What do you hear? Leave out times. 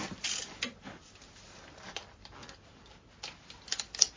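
Scattered metallic clicks and clinks of hand tools.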